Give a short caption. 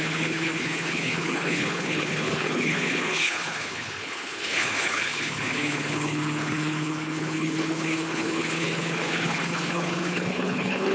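Built BMW S62 V8 with a Vortech V7 centrifugal supercharger running in gear on a chassis dyno. It holds steady moderate revs.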